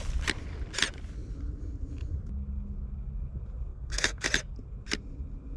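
Camera shutter firing, sharp separate clicks in a quick group about three and a half to four and a half seconds in, after a few footsteps at the start.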